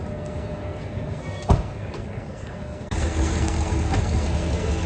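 Chevrolet Corvette C7 V8 engines idling, a steady low rumble, with a sharp knock a little under two seconds in. After about three seconds the rumble is louder.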